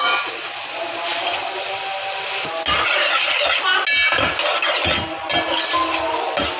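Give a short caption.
Metal spoon stirring taro root slices into masala gravy in an aluminium pot, knocking and scraping against the pot, with the gravy sizzling on the heat.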